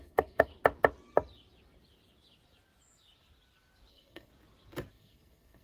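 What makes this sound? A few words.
knife chopping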